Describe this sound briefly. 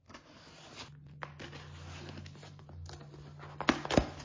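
A cardboard box being opened by hand: packing tape torn, flaps and packing handled in irregular bursts of crinkling rustles, scrapes and knocks. A faint steady low hum runs underneath much of it.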